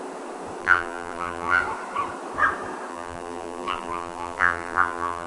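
About ten short animal calls, irregularly spaced, over a steady background noise.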